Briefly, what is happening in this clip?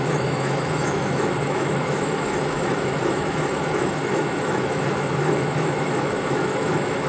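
Metal lathe running steadily as a turning tool takes a light cut on the crankpin of a model engine crankshaft, which spins off-centre in a fixture.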